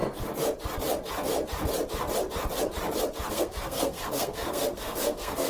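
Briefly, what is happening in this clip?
Freshly sharpened and set Disston D8 4-TPI rip saw cutting through white oak by hand, stroke after stroke.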